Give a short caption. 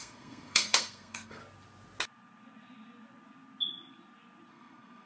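Several sharp clicks and taps in quick succession.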